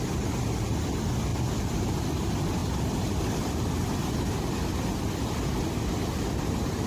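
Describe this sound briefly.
Huka Falls on the Waikato River: a huge volume of white water rushing through a narrow rock gorge and pouring over the falls, a steady, unbroken wash of water noise.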